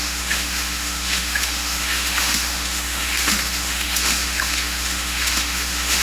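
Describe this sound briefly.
Water trickling steadily in a backyard spa, with many small laps and splashes from raccoons dabbling and drinking at the edge, over a steady low hum.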